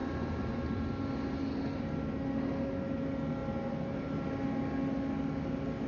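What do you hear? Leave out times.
Ship machinery running with a steady drone and an even hum.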